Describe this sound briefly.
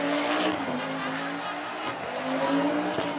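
Audi Quattro Group 4 rally car's turbocharged five-cylinder engine revving up and down again and again as the car spins donuts, with its rear tyres spinning and squealing in the smoke.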